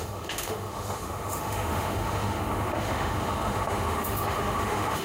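Keurig single-serve coffee maker brewing: a steady low pump hum that grows a little louder about one and a half seconds in, with a few faint clicks.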